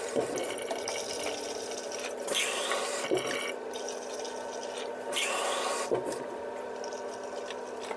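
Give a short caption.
Carpet shampoo poured cupful by cupful from a measuring cap into a carpet cleaner's plastic water tank.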